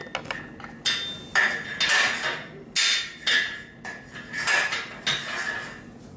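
Steel band pegs being fitted into the holes of a steel power rack upright: a series of sharp metal-on-metal clanks, about eight, each ringing briefly.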